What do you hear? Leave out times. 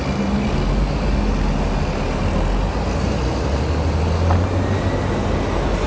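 Electric multiple-unit commuter train running past on electrified main-line track.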